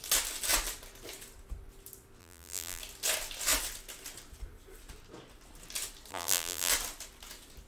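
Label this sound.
card pack wrapper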